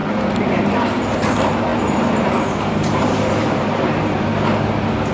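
City street traffic noise with a steady low engine hum.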